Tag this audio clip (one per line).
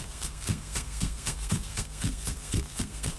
Fast
feet
Field-Recording
Foley
foot
footsteps
step
steps
walk
Walking